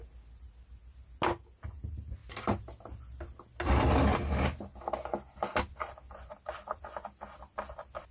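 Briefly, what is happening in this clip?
Hard plastic chainsaw housing parts and a screwdriver being handled on a workbench: irregular clicks, taps and knocks.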